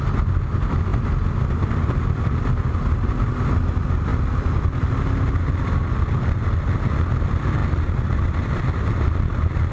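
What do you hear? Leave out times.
Wind rushing and rumbling over the microphone of a motorcycle at highway speed, about 145–180 km/h. Under it, the bike's engine runs steadily.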